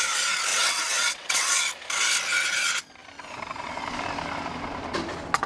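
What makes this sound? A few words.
angle grinder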